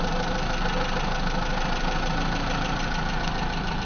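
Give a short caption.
Maruti Zen's carburetted petrol engine idling steadily at about 900 RPM while its idle mixture is being tuned.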